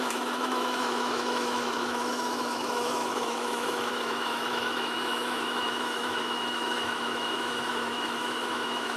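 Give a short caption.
Electric mixer grinder grinding a thick oat, date, banana and cocoa batter.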